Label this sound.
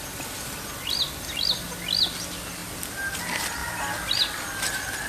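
bird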